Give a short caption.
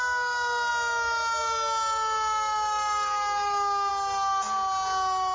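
A fire engine's mechanical siren coasting down in one long, slowly falling wail. Truck engines rumble low beneath it.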